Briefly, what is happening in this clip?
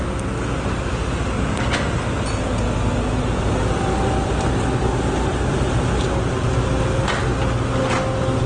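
Caterpillar 312C excavator's diesel engine running steadily under load, with a faint whine that wavers up and down. Its bucket knocks and cracks against a tree stump.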